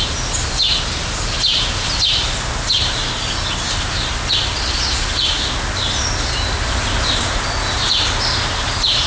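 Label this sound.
bird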